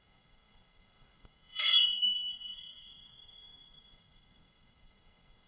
METLImpt Sai Weapon Foley Long Ring, Harmonics
I recorded my Sai to get a variety of metal impacts, tones, rings, clangs and scrapes.
impact, metal, strike